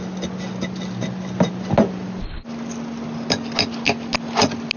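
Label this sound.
slime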